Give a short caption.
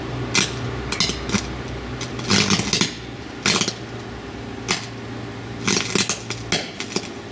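Arc welder's electrode arcing on a router circuit board, burning into its chips.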